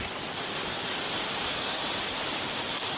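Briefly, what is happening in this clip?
A few sharp clicks of bamboo skewers and raw potatoes being handled during skewering, over a steady hiss.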